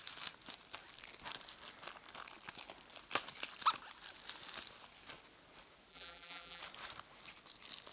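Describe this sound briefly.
Plastic shrink-wrap on a DVD case being picked at, torn and peeled off by hand.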